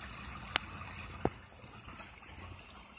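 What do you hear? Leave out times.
Shallow creek babbling and trickling steadily over a riffle of stones.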